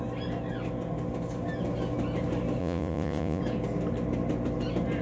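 Steady hum of operating-room equipment under fast rhythmic rustling, like a towel being rubbed briskly, with a few faint short high squeaks.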